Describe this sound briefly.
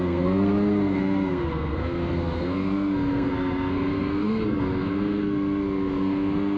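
Snowmobile engine revving continuously as the sled is ridden through deep powder, heard from on board; its pitch keeps rising and falling with the throttle, with several sharp brief dips.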